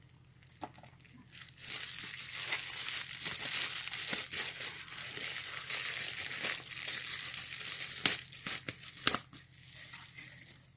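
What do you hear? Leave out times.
Clear plastic bubble-wrap packaging crinkling and rustling as it is handled and pulled open.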